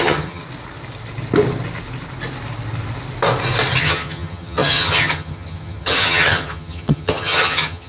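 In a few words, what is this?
wok stirring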